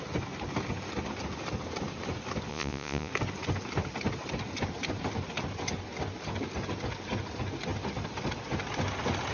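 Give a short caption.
Jaw crusher running under load with a continuous heavy mechanical drone, overlaid by dense, rapid cracking and grinding as rock is broken up.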